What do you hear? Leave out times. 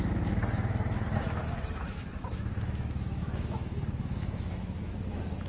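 Outdoor ambience: birds making repeated short, high, falling chirps over a steady low hum.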